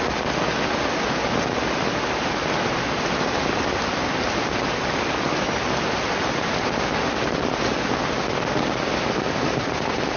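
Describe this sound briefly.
Heavy rain pouring steadily onto a paved street, a dense even hiss with close drops ticking all through it.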